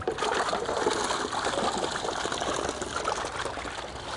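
Water sloshing and splashing in a boat's live well as a water-holding bait net scoops live bait fish out, with many small splashes that ease off near the end as the full net is lifted clear.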